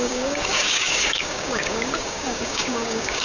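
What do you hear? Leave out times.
A hand swishing and rubbing soaked grains in water in an aluminium bowl.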